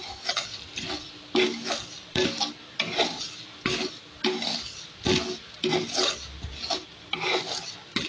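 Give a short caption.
Spatula scraping and stirring dry rice grains, peanuts and desiccated coconut around a metal kadai as they dry-roast. Faint, quick, irregular strokes.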